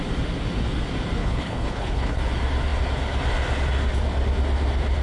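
PKP Intercity passenger train running along the track: a steady low rumble with continuous rolling noise, getting slightly louder toward the end.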